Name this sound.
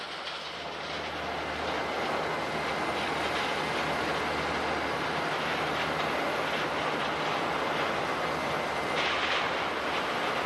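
jet engine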